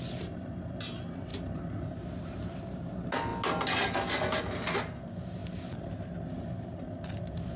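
Steel wire oven rack sliding out of a rocket stove's oven: a metal clatter and scrape with ringing, about three and a half seconds in and lasting about a second and a half.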